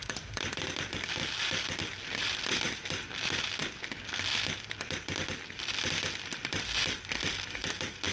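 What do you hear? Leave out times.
Fireworks display.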